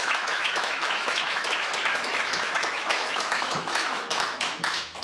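Audience applauding with dense, steady clapping that fades away near the end.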